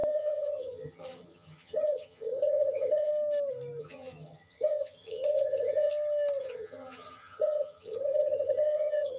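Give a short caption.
Barbary doves (white puter doves) cooing.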